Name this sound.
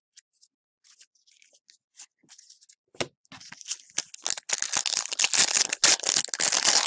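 card pack wrapper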